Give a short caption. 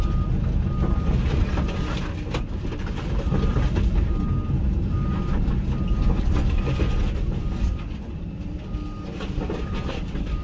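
Hyundai HX220AL excavator's diesel engine running under load, with its warning alarm beeping at a steady pace that stops briefly a few times, and scattered knocks over the engine.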